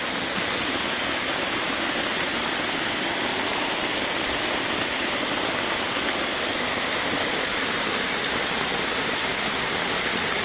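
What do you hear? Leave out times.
Heavy rain falling steadily on a plastic tarp overhead and on the forest around it.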